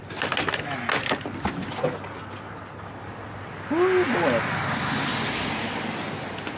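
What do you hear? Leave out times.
Scattered knocks, clicks and clunks of hands and tools working on a fire-burnt V8 engine block.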